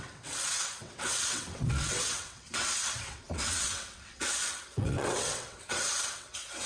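Bristle brush or broom swishing in steady, regular strokes, about one and a half a second, as a keeper cleans the elephant nursery, with a few low thumps among them.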